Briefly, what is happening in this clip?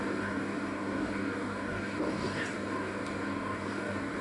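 Steady mechanical hum of a kitchen's background noise.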